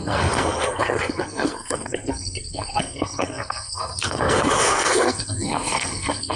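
Close-up chewing and lip smacking of a person eating fried rice and meat by hand, a run of small wet clicks. About four and a half seconds in, a louder rushing, hissing sound lasts for about a second.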